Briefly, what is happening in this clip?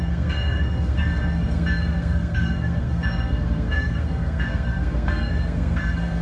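Union Pacific diesel locomotives passing at a crawl with a deep, steady engine rumble.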